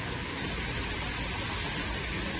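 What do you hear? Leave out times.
Large volume of water pouring and raining down from the ceiling into a flooding apartment, a steady, unbroken rushing splash.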